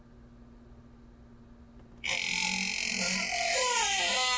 MyFreeSqueakyDoor NathanTarantla
My recording of a creaky door in my house before I put some oil on the hinge I've used in my audiobooks and productions. Enjoy!
squeaking, door, creak, squeaky, squeak, creaking, hinge, creaky, hinges, wood